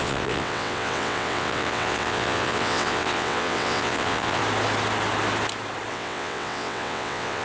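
Steady rush of shallow stream water running over rocks, an even hiss that dips slightly about five and a half seconds in.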